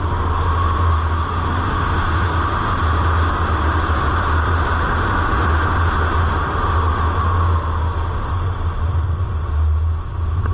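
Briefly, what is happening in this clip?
Audi RS5 Sportback driving on a wet circuit: a steady low engine drone under a hiss that swells and fades several times.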